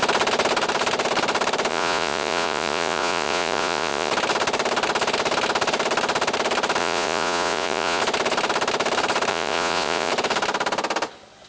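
M240 7.62 mm gas-operated machine gun firing one long continuous burst of rapid, evenly spaced shots, the timed 10-second, 130-round string, which cuts off abruptly about ten and a half seconds in, leaving a steady lower background noise.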